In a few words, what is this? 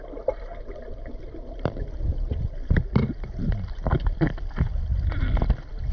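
underwater water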